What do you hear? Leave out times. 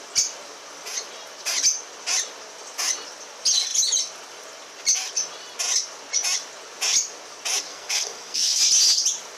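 Lovebirds calling.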